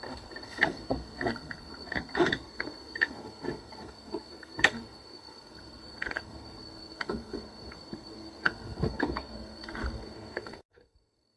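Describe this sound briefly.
Irregular clicks and sharp knocks of an electric motor being shifted and fitted by hand into a wooden machine frame, about a dozen louder knocks spread out, over a faint steady high whine.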